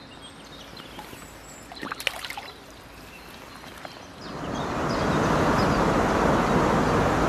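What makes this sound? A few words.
river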